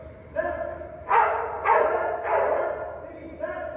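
A dog barking during an agility run, three sharp barks in quick succession around the middle, with a person's voice calling out.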